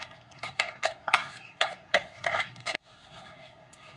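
A stainless-steel mixer jar and spoon knocking and scraping against a steel bowl as thick ground-rice paste is emptied out: a quick run of sharp knocks, about three or four a second, that stops abruptly about three seconds in.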